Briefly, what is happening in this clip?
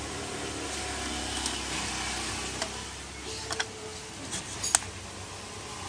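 Steady low background rumble.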